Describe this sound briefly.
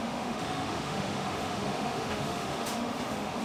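Water running and splashing steadily, with a few sharp clinks.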